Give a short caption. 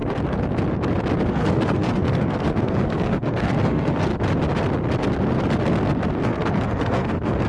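Steady road and wind noise heard from inside a vehicle cruising on an expressway.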